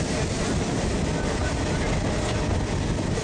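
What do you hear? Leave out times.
A DEMU passenger train running at speed, heard from inside the coach at an open window: a steady, loud noise of wheels running on the track.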